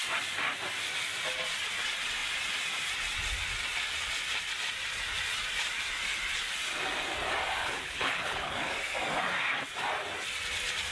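Garden hose spray nozzle jetting water onto a car wheel and tyre, a steady loud hiss of spray rinsing off wheel soap suds. The tone shifts in the last few seconds as the jet moves over the tyre and into the wheel well.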